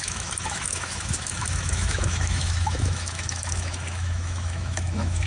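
Water poured steadily from a plastic jerry can into the strainer in the mouth of a backpack sprayer tank, trickling and splashing as the tank fills.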